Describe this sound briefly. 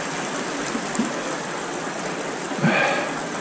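Small trout stream's water running steadily, an even rushing hiss.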